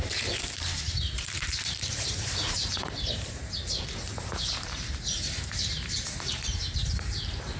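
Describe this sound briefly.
Small birds chirping repeatedly, short high calls scattered throughout, over a low rumble, with a few sharp clicks.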